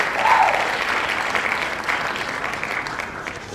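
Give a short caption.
Handheld gas torch burning with a steady hiss, heating adhesive-lined heat-shrink tubing over a battery-cable lug.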